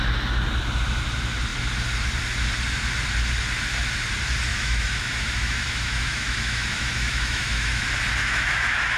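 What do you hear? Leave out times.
D&S IQ Soft Touch rollover car wash working over a car: a steady wet rush of water and machinery with a low hum.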